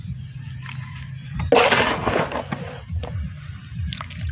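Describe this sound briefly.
Hands scooping damp soil from a plastic basin and pressing it around a newly planted seedling: four short bursts of scraping and rustling.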